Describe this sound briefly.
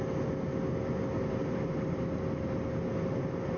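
Cabin noise of an Airbus airliner in flight, heard from a window seat over the wing. A steady roar of jet engines and rushing air runs throughout, with a low, even hum of two tones.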